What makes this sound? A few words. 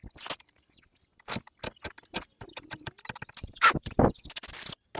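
workshop tools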